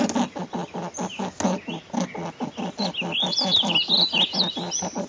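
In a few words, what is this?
coypu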